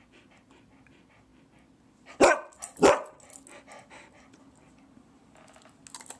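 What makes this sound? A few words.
dog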